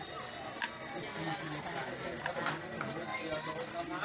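Crickets chirping in a steady, rapid, even pulse, with faint voices in the background and one sharp click a little under a second in.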